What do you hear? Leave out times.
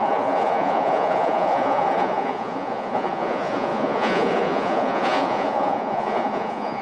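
Running sound inside a JR East E233-7000 series EMU motor car: wheels on rail with rail-joint clicks and the steady hum of the Mitsubishi IGBT VVVF-driven traction motors.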